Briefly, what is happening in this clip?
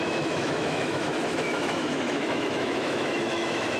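CSX freight train passing close by.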